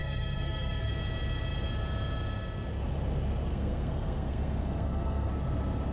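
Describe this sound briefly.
Helicopter cabin noise in flight: a loud, steady low drone from the rotor and engine, with a constant high-pitched engine whine over it.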